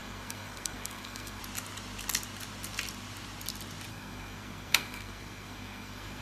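Wrappers of soft cheese portions being peeled open by hand, with a scattering of short crinkles and clicks, the sharpest about four and a half seconds in, over a faint steady hum.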